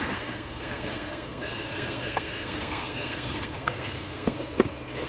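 Toyota HiAce's 2.5-litre diesel engine idling steadily, heard inside the cab. Several sharp plastic clicks in the second half as the fuse box cover is handled, the loudest near the end.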